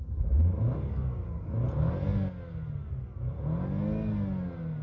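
BMW petrol engine revved in Park, blipped up and back down three times, its pitch rising and falling with each blip.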